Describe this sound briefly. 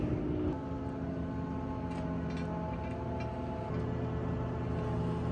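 Tractor engine running steadily at raised revs, driving a Siloking feed mixer wagon through the PTO.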